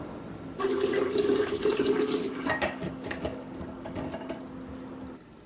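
Water running from a countertop water dispenser's spout into a tumbler. It starts about half a second in and cuts off near the end.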